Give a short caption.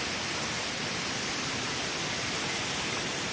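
Floodwater rushing and churning in a fast torrent down a street: a steady, loud wash of water noise.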